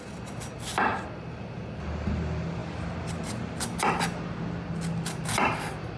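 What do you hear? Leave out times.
Knife chopping food on a cutting board.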